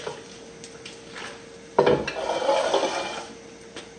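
A sharp knock about halfway through, followed by about a second of crinkling plastic as a plastic bag holding tortilla dough is handled, with small clicks and taps before it and a faint steady hum underneath.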